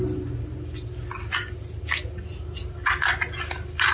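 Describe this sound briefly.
Purple glitter slime being pulled from a plastic compartment tray and squeezed by hand: faint, scattered sticky clicks and crackles.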